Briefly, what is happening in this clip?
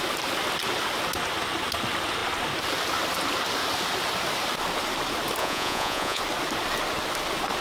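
Steady rushing of a shallow stream over rocks.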